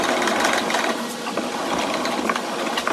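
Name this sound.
thickness planer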